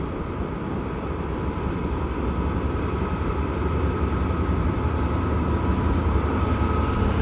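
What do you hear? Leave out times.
Class 66 diesel-electric freight locomotive, with its two-stroke V12 diesel engine, working hard as it hauls a heavy freight train. A deep engine drone.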